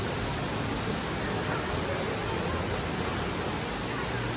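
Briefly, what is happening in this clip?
A steady, even rushing noise with faint voices underneath.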